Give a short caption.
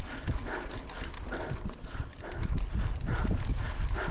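Mountain bike rattling over a rough dirt trail: irregular knocks and clatter, with wind rumbling on the microphone.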